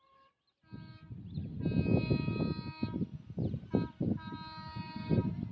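Diesel locomotive's horn sounding several long blasts of about a second each as the train approaches. Under it is a loud, rough, uneven low rumble that starts about half a second in.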